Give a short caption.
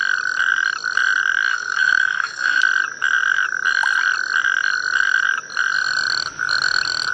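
Male natterjack toad calling: a loud, steady, high-pitched trill blown through its inflated vocal sac, the male's mating call to the females.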